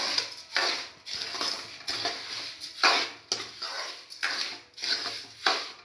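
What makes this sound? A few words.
spoon stirring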